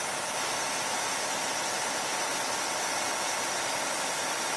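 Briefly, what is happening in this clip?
Heavy engines running steadily with an even hiss, the sound of idling fire apparatus and machinery.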